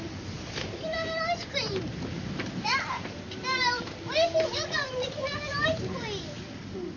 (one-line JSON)
{"title": "Newtons Cove, Weymouth, Dorset, UK - Sitting on steps leading down to Newtons Cove", "date": "2012-05-16 09:34:00", "latitude": "50.60", "longitude": "-2.45", "altitude": "5", "timezone": "Europe/London"}